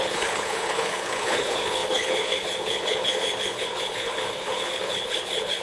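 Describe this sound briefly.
Small electric mini food chopper running steadily, its blade chopping boiled chicken breast.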